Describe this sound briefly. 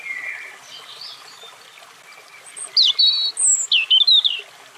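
European robin singing.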